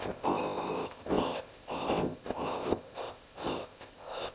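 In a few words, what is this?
dog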